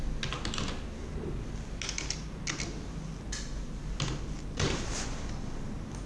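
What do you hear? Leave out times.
Typing on a computer keyboard: scattered, irregular keystrokes with short pauses between them.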